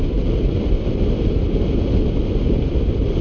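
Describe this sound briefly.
Wind buffeting the microphone of a camera on a moving bicycle: a loud, steady rumble from riding speed.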